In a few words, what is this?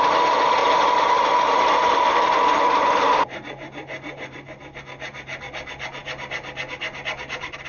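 wood lathe cutting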